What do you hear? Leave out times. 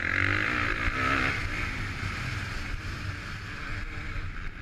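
Honda CRF450 single-cylinder four-stroke motocross engine running hard under way, revving up and down as the throttle opens and closes, surging louder several times, heard from a camera mounted on the bike or rider.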